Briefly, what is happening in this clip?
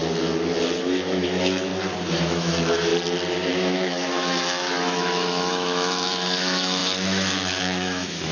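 Speedway bike's single-cylinder engine lapping a shale track, loud throughout. Its note rises and falls again and again as the rider shuts off into the bends and opens up out of them.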